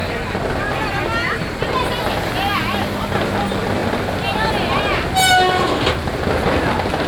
Traditional temple festivals, Fireworks sound, Traffic Sound, Cicada sounds